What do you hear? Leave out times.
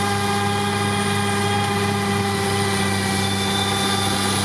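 Heavy machinery engine driving a Contant snowblower attachment on a CAT machine, a loud, steady drone with a faint high whine that slowly wavers, as the spinning auger cuts into a heavy snowbank.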